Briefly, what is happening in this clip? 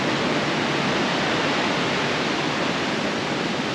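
Steady rushing of a fast-flowing river, an even hiss with no breaks.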